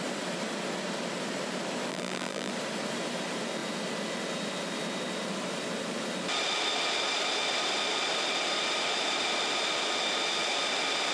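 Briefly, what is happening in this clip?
F-35A fighter jets' F135 turbofan engines running on the ground: a steady rushing hiss with a high turbine whine.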